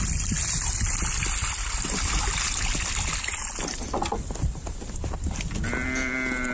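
A farm animal calls once near the end, a single steady call of about a second, over a soft rushing noise in the first half.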